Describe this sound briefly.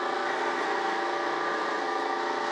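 A machine running steadily, giving a constant multi-tone whining hum that does not change pitch.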